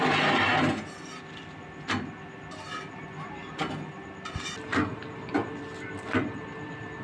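A metal spatula scraping and tapping on an iron tawa as a roti is turned and pressed. There is one long rasping scrape about half a second in, then several short clinks and taps.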